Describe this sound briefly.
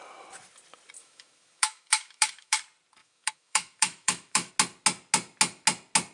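Small hammer tapping metal pins into a diecast toy truck body: clusters of sharp metallic taps.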